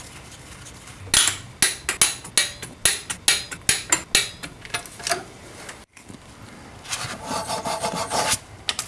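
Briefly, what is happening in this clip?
Metal clinks and knocks as the aluminium intake manifold and hand tools are handled during refitting onto the engine.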